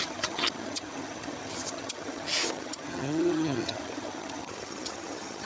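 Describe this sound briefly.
Close eating sounds of a man eating cooked fish with his fingers: many short lip smacks and mouth clicks.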